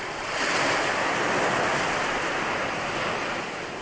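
Ocean surf: a wave breaking and washing up a shore. It swells about half a second in, then slowly eases off.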